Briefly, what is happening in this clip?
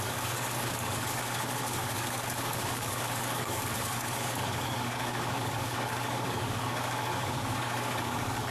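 Old washing machine on its spin cycle, the motor and drum running with a steady, unbroken hum.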